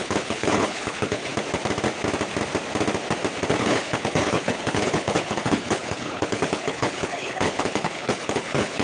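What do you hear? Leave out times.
A dense fireworks barrage: rapid, overlapping bangs and crackles of aerial shells and firecrackers going on without pause.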